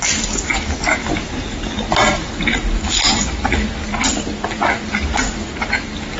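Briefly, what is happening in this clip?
Close-up chewing of cheeseburger and roasted potatoes: soft, irregular wet mouth clicks and smacks.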